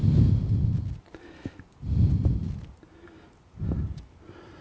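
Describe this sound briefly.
A man breathing heavily close to the microphone.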